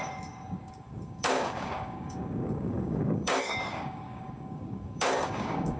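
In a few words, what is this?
pistol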